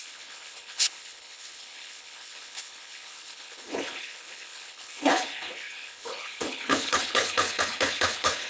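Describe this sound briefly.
Kitchen knife chopping lettuce on a cutting board: a few separate knocks.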